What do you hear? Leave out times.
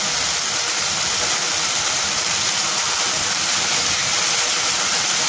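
Spiced yogurt gravy bubbling and sizzling steadily in a pan as fried hilsa steaks are laid into it.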